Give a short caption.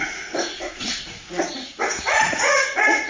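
A 12-day-old Aksaray Malaklı puppy whimpering in short, high cries while suckling from a baby bottle, with quick sucking clicks between the cries.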